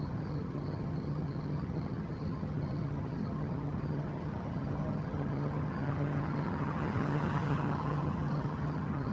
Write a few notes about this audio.
i a way these morning prayers represent soundmarks that are to be listened to at regular daily times all over the city. especially early in the morning there it is a good moment to choose to listen to the sound of the city, where the cultural and achitectural soundscape lighten up audibly the surrounding whereIn the soundlevel of traffic yet is pretty low... this recording was made at 03:30 in the morning and the prayers started at 03:34 ( 2 X neumann KM184 + sounddevice 722 - AB)